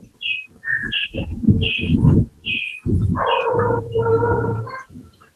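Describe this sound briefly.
Birds chirping.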